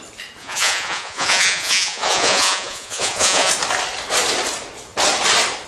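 Footsteps crunching over debris on the floor, an uneven series of scrunching steps about two a second.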